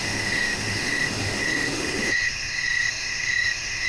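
Crickets chirping in a steady pulsing rhythm, about two chirps a second, as nighttime ambience. A low hum underneath stops abruptly about two seconds in while the chirping carries on.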